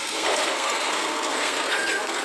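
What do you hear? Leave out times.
Busy mechanical clattering made of many small rapid clicks.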